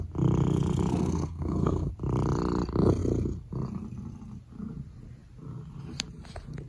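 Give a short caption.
Domestic cat purring in a steady rhythm of in-and-out cycles while being stroked.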